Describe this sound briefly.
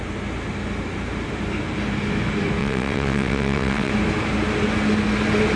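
Rhaetian Railway Ge 6/6 II electric locomotive approaching and passing close while hauling loaded log wagons, growing steadily louder. A steady hum comes up and strengthens as it nears.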